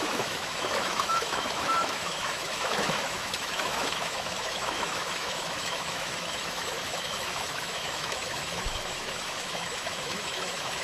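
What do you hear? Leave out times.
Flowing stream water rushing steadily.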